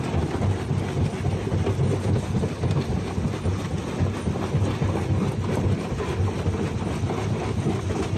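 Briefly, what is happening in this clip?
Jaw crusher crushing and grinding rocks: a steady, heavy rumble with dense cracking and crunching of stone.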